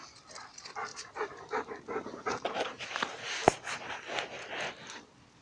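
Two dogs play-fighting, with quick panting and scuffling that builds through the middle and dies down near the end. A single sharp knock about three and a half seconds in.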